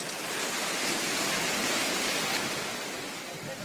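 Shallow surf washing in around a stranded shark: a rush of foaming water that swells to a peak about two seconds in and then ebbs away.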